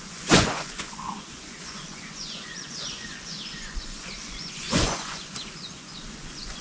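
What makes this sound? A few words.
golf club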